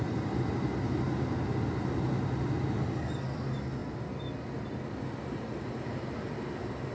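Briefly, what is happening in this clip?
Heavy lorry heard from inside the cab while driving, with a steady engine drone under the tyre and road noise of a wet, slushy motorway.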